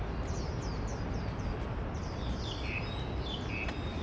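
Small birds chirping in the trees, a quick run of short calls that slide downward in pitch, with a more varied phrase about two and a half seconds in. Under them is a steady background hum of city noise.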